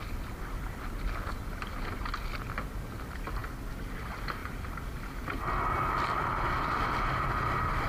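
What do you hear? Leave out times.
Water and wind around a small wooden fishing canoe, with scattered light clicks and knocks as a gill net is hauled in over the side.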